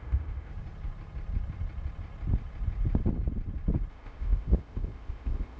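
Pickup truck engine running at idle, a steady low rumble broken by irregular low thumps in the second half.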